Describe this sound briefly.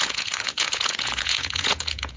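Thin plastic LEGO minifigure blind-bag packet crinkling and crackling irregularly as it is squeezed and kneaded between the fingers to feel the parts inside.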